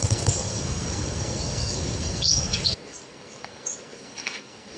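Short, high bird chirps over a steady background hiss, after two sharp taps near the start. About three seconds in the hiss drops away suddenly, and only a few faint chirps remain.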